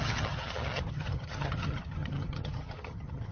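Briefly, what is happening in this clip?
Large plastic sheet rustling and crinkling as it is pulled off a woodpile and carried, over a steady low rumble of wind buffeting the microphone.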